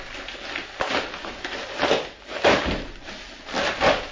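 Crinkly paper packaging lined with bubble wrap being pulled open and unwrapped by hand, rustling and crackling in a run of loud bursts, about four of them the loudest.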